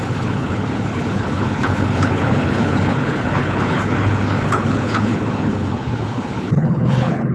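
Steady background noise like passing traffic, with a few faint light clicks, two pairs, as a thin wire is pushed and pulled through the tubes of a radiator core.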